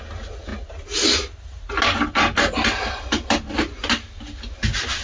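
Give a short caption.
Hands handling a plastic fuel canister and its screw caps: a string of irregular clicks, taps and knocks of plastic.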